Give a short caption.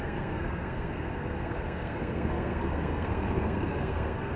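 Steady road noise and engine drone inside the cabin of a moving car, a constant low hum under a broad rush.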